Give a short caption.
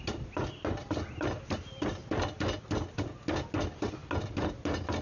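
Wooden pestle pounding chili in a mortar.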